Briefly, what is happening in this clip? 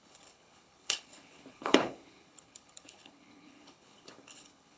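Small hand tool clicking against thin heating-element resistance wire while the wire ends are twisted together. There are several sharp metallic clicks.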